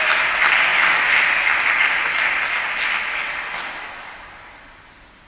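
Theatre audience applauding, the clapping strongest at first and then dying away about three and a half to four and a half seconds in.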